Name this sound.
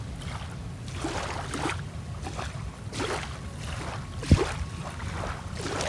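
waves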